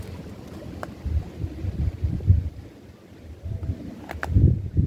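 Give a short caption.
Shallow creek water running over rocks, with gusts of wind buffeting the microphone.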